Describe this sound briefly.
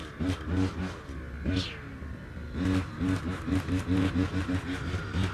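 Petrol brush cutter running, its engine note rising and falling in quick, uneven pulses as grass is cut.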